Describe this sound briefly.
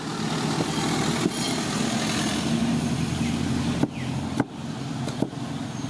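Cleaver chopping through pumpkin onto a wooden cutting board: a dozen or so sharp knocks at irregular intervals over a steady background hiss.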